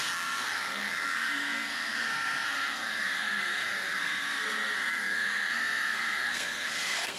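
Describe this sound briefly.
Electric hair trimmer buzzing steadily as it trims very short hair around the ears and neckline, with a couple of light clicks along the way.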